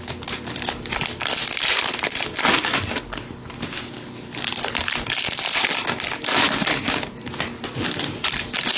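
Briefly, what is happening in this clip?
Foil wrappers of Panini Select basketball card packs crinkling and tearing as the packs are ripped open by hand.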